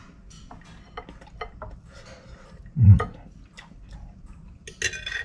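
Table knife and fork clinking and scraping on a ceramic plate as cooked chicken is cut, with a dull thump about halfway through and a busier stretch of scraping near the end.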